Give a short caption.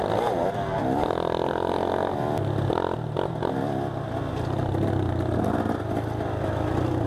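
KTM 250 EXC two-stroke dirt bike engine revving up and down as it is ridden, the pitch rising and falling with the throttle.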